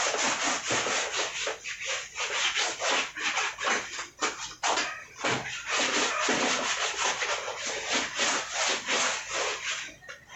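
A cloth rubbed back and forth across a chalkboard, wiping off chalk writing: a faint run of quick, uneven scrubbing strokes.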